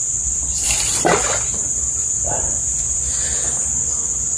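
Steady high-pitched chorus of forest insects. A brief swish ending in a sharp click cuts in about a second in.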